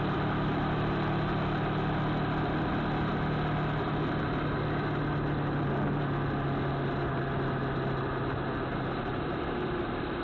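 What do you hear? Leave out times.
CFMoto 650MT's parallel-twin engine running under way at a steady cruise, its pitch drifting gently lower and higher with the throttle, over a steady rush of wind and road noise.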